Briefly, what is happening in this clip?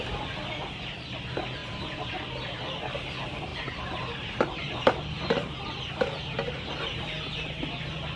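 Chickens clucking.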